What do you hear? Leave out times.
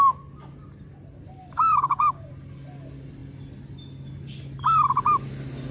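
Zebra doves (perkutut) cooing.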